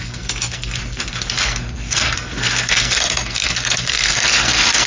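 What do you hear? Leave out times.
The clear plastic cover film of a diamond painting canvas crinkling as it is lifted and handled, with hands rubbing and smoothing the canvas beneath.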